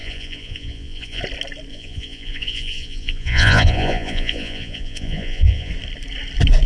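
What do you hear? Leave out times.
Sea water sloshing and gurgling.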